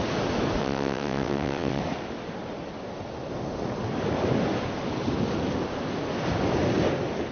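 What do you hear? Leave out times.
Wind buffeting the camera's microphone.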